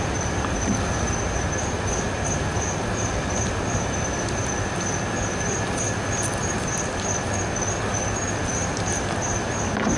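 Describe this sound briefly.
Crickets chirping steadily in a continuous high pulsing trill.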